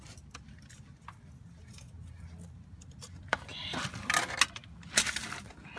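Metallic clinks and rattles of an oil filter wrench working a spin-on oil filter loose, with scattered ticks and then a cluster of sharp clanks between about three and a half and five and a half seconds in, over a steady low hum.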